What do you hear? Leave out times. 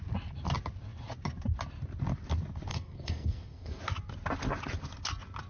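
Car seat belt hardware being handled: metal latch plates and buckles clinking and clicking at irregular intervals as the webbing is pulled, over a low steady hum.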